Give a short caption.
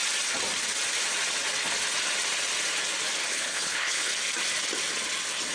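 Liquid ladled into a hot wok, hissing and sizzling loudly as it flashes to steam.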